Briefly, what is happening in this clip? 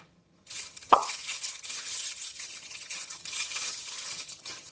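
Plastic courier mailer being torn open and its contents unwrapped by hand.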